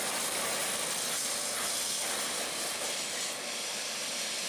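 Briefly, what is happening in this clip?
Historic Lisbon electric tram, a Carris Remodelado, running past on its street rails.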